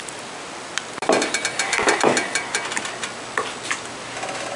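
A handful of sharp clinks and knocks of kitchen utensils against cookware over about two seconds, a few with a brief ring.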